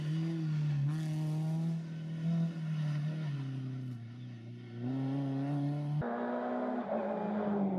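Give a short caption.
Renault Clio rally car's engine driven hard on a tarmac stage, its pitch rising and falling again and again through gear changes and corners. The sound changes abruptly several times as one shot of the car gives way to another.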